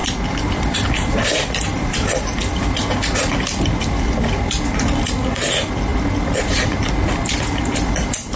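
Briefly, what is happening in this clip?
Close-miked chewing and lip-smacking of braised carp, many irregular wet clicks over a steady low hum.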